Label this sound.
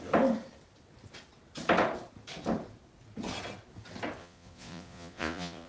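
water dispenser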